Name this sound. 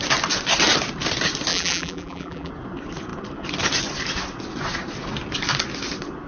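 plastic wrapper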